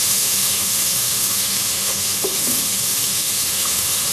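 Onions, tomatoes and green chillies sizzling steadily in hot ghee in a metal pot as a wooden spoon stirs them, with a couple of light knocks of the spoon against the pot near the middle. A steady low hum runs underneath.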